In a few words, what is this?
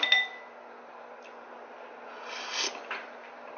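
soup spoon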